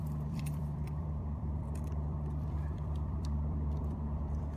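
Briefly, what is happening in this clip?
Steady low hum of an idling vehicle engine, under light scratching and ticking as a key is drawn through the packing tape on a cardboard box.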